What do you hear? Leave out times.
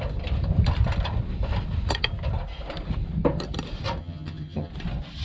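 Scattered knocks, clunks and clicks from sheet-metal ridge cap and roofing being handled and fitted.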